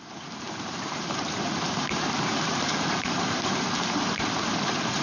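A soft rain-like hiss fades in. From about two seconds in, a single water drip sounds at an even pace, roughly once a second.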